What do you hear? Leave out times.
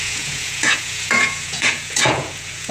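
Diced tomato, onion and garlic sizzling in olive oil in a frying pan, stirred with a metal slotted spatula that clicks and scrapes against the pan.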